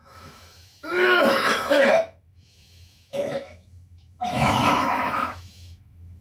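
A man coughing and clearing his throat in hard fits while hacking into a bucket: the tail of one fit at the start, then three more bouts, a short one in the middle and a longer one near the end.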